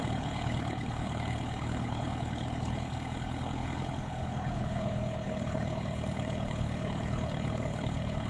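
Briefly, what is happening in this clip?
IHC 745XLA tractor's four-cylinder diesel running under way with its muffler removed, the exhaust coming straight out of the bare stainless-steel pipe. The engine note is loud and steady.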